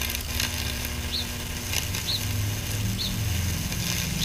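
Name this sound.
Lichtenberg burner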